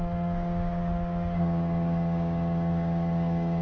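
Boat motor running steadily with a constant droning pitch that shifts slightly about one and a half seconds in.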